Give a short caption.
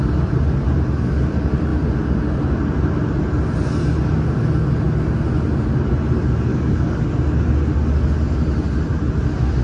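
Steady low background rumble of a large factory hall, with no distinct events.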